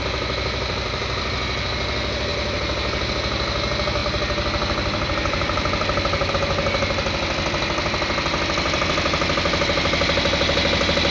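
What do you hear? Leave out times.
HCCI test engine running steadily on raw biomass-gasifier producer gas.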